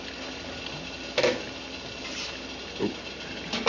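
Stainless steel cookware clanking as a steamer insert and glass pot lid are handled over a pot of boiling water: a sharp metal clank about one and a half seconds in, a softer knock around three seconds, and another sharp clank near the end, over the steady noise of the boiling water.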